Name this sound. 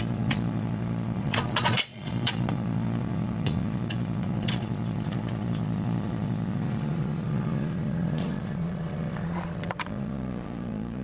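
fire alarm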